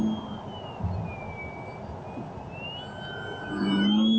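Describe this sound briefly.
Electric motor and propeller of an XFLY Glastar RC airplane flying overhead.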